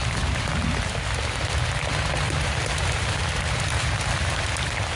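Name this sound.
rain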